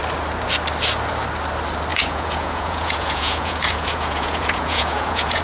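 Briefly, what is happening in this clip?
Scattered light clicks and scuffs from hens moving and pecking about in the snow.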